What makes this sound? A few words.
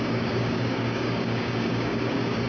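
machine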